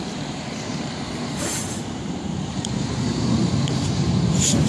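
Steady low rumble of vehicle traffic that swells in the second half, with a few short hisses and a couple of faint clicks.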